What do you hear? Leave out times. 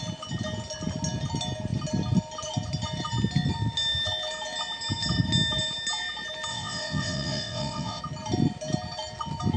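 Bells on a grazing flock of sheep clinking and ringing at several pitches throughout.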